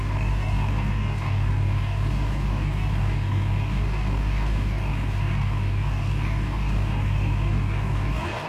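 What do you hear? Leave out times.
Dodge Charger Hellcat's supercharged 6.2-litre Hemi V8 idling steadily, loud and deep through a straight-piped exhaust with the mufflers and resonators removed.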